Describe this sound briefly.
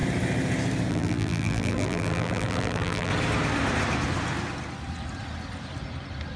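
Engine of a lifted square-body pickup truck pulling out close by and accelerating away.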